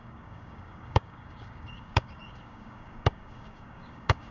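Volleyball struck on forearm passes (bumps), five sharp hits about a second apart as the ball is passed up again and again.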